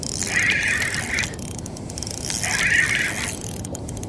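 Spinning reel being cranked to wind in a hooked fish, its gears making a fast mechanical clicking whir. Two buzzing bursts about a second long come through, about half a second in and again about two and a half seconds in.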